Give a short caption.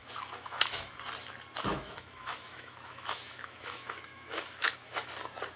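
Close-up chewing and crunching of fresh leafy greens.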